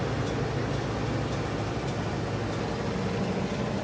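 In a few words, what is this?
truck engine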